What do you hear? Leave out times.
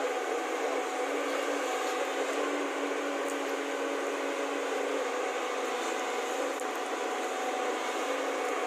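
JCB backhoe loader's diesel engine running steadily, with a few faint clicks.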